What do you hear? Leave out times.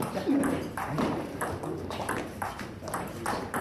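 Table tennis rally: the ball clicking off the rackets and bouncing on the table in quick, irregular succession.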